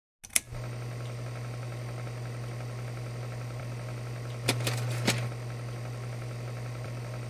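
A steady low hum that starts with a click just under half a second in, with a faint hiss over it and three sharp clicks about four and a half seconds in.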